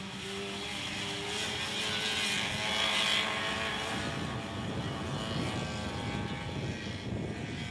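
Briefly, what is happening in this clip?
A pack of Austin Mini race cars accelerating hard together, several engine notes overlapping. Each one revs up, drops back as it changes gear, and climbs again.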